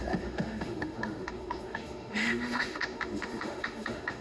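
A quick series of light, sharp clicks, about four or five a second at their fastest, like tapping on keys, over a faint steady hum.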